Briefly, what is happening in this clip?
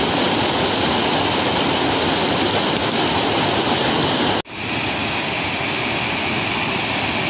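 Steady rush of flowing river water.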